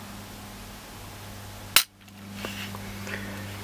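Glock 19 Gen 5 dry-fired with a trigger pull gauge: one sharp click about two seconds in as the trigger breaks and the striker falls. The break comes at 6 pounds 4.5 ounces.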